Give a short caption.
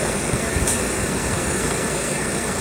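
SEPTA electric multiple-unit railcar standing at the platform with its pantograph raised, its onboard equipment and ventilation blowers running steadily.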